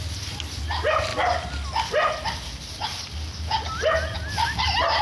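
A series of about a dozen short, high animal yelps, with a bird's warbling whistle near the start and again about three and a half seconds in.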